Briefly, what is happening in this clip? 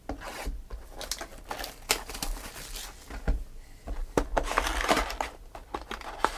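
Plastic shrink-wrap crinkling and tearing as a hobby box of football trading cards is handled and unwrapped, with scattered clicks and cardboard scuffs.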